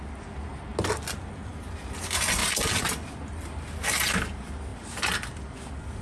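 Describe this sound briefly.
Metal baking tray scraping and clinking as it is pulled out across the floor of a brick wood-fired oven.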